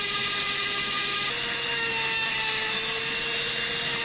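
Dremel rotary tool running steadily with a small polishing wheel pressed against a watch case back, polishing out scratches; its whine steps up slightly in pitch about a second in.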